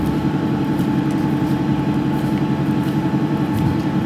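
Steady low hum of running kitchen equipment, unchanging throughout, with no distinct event over it.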